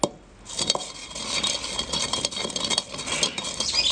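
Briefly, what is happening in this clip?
Toasted whole spices (black peppercorns, coriander seed and cloves) being crushed with a wooden pestle in a terracotta mortar.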